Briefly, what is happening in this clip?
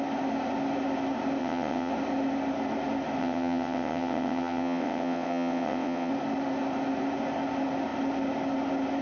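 Steady rushing roar of a lampworking bench torch's flame as it heats glass, with a constant low hum underneath.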